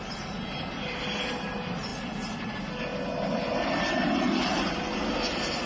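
Jet airliner landing, its engine noise a distant steady rush that swells to its loudest a little past halfway and then eases.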